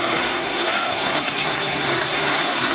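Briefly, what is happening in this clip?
Electric hand mixer running at a steady speed, its beaters whipping a cream mixture in a bowl, with a steady motor hum.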